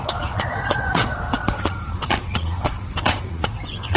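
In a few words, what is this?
grass slasher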